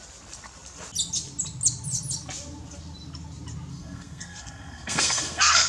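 Macaques squealing: a quick run of short, high squeaks about a second in, then a loud squeal that falls in pitch near the end.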